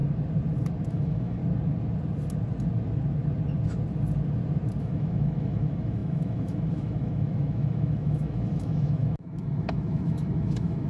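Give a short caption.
Steady low hum of background rumble, with scattered light clicks from a wristwatch being handled in gloved hands.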